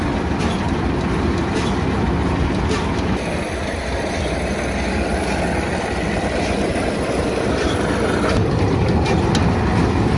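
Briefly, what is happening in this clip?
John Deere 435 round baler running under power, its drive chain, belts and pulleys turning with a steady mechanical clatter and rattle.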